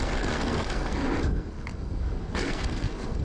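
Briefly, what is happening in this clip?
Mountain bike riding down a dry dirt jump line: tyres rumbling over the dirt.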